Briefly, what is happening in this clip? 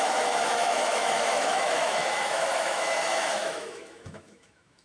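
Hand-held hair dryer running steadily: a rushing blow of air with a faint high whine, used to push wet acrylic paint across the canvases.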